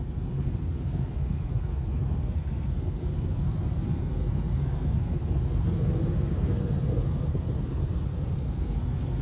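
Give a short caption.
Semi-truck's diesel engine running steadily under a wash of road and wind noise, heard from inside the cab while cruising at highway speed.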